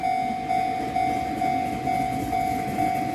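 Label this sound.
crossing bell and train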